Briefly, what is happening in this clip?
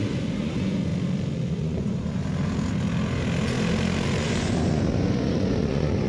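A pack of racing go-kart engines running hard around a dirt oval, several engines overlapping in a steady drone.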